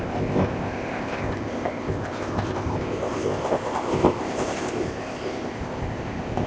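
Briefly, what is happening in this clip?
Sea surf washing steadily, with wind buffeting the microphone.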